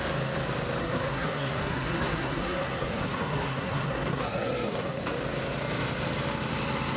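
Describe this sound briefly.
Small engine of a compressed earth block press running steadily under load.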